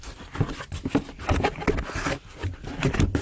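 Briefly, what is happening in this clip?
Cardboard box and packaging rustling, knocking and scraping in irregular bursts as a new water pump is unpacked and handled.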